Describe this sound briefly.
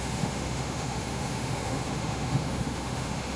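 Homemade bandsaw sawmill running steadily as teak logs are fed through its blade.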